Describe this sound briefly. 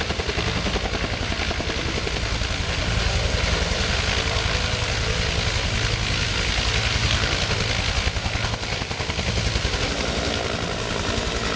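Agusta-Bell AB212 military helicopter, its two-bladed main rotor and twin turboshaft engines running loud and steady as it moves from a low hover into a fly-past.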